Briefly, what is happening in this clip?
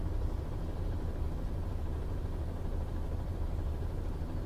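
MAN Lion's Coach diesel engine running at a steady speed, a low, even drone that does not rise or fall.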